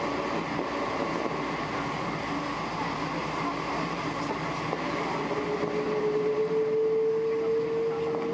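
Cabin noise inside a Boeing 777 airliner on the ground, a steady rumbling hum. About five seconds in, a clear whine comes in and slowly rises in pitch.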